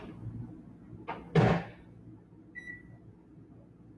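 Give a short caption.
Microwave oven keypad beeping as buttons are pressed.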